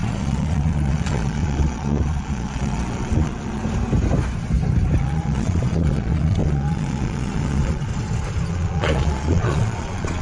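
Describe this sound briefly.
Forklift engine running, rising and falling in pitch as it drives with a loaded pallet.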